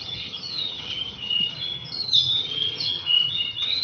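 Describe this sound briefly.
A flock of saffron finches calling together.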